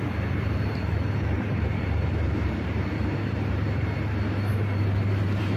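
Panasonic F-EY1511 60-inch industrial ceiling fan running at speed: a steady rush of moving air with a low rumble underneath.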